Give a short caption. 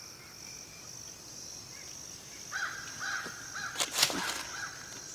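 A steady high-pitched trill of crickets and other insects, with wild birds whistling now and then.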